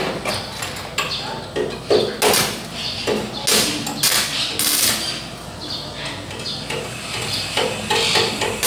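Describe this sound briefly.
Stick (arc) welding on a steel frame.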